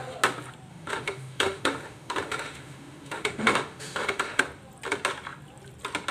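A clear plastic scoop stirring fabric conditioner in a plastic bucket, knocking and scraping against the bucket's side in a run of irregular clicks and clacks.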